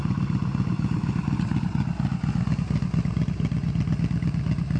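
Yamaha Bolt's air-cooled V-twin idling steadily through a custom slip-on exhaust, with a deep, even pulsing note.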